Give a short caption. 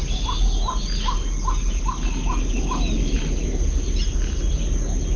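Several birds calling and chirping.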